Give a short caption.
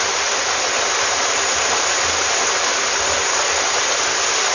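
Steady rush of a small mountain waterfall falling into a rock pool.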